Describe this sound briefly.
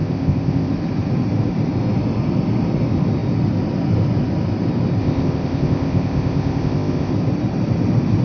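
Steady jet airliner cabin noise heard from a window seat over the wing: the even low rumble and rush of the Airbus A320-family's turbofan engines and airflow in flight.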